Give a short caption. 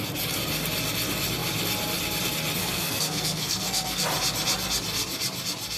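Sandpaper rubbed by hand over the steel face of a hammer head, in rapid back-and-forth strokes.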